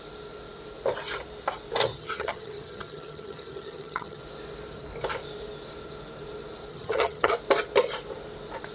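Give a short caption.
Spatula scraping and tapping in a non-stick frying pan as fried rice is scooped out onto a plate, in short clusters of scrapes and knocks with pauses between.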